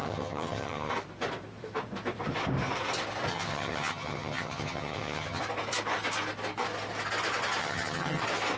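Gloved hands handling an aerosol can of Eastwood internal frame coating and its plastic extension tube: scattered small clicks and rustles, with a dull knock about two and a half seconds in and another near the end, over a low steady hum.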